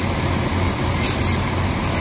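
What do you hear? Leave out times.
Diesel engine of a Bagong AC coach running as the bus pulls away at low speed, slowly getting louder, with a couple of brief high hisses.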